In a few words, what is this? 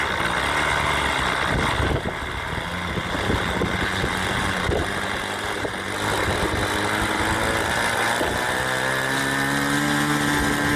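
model airplane engine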